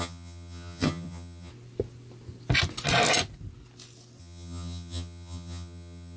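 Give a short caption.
Handling noises: a few sharp knocks and a short scraping rustle.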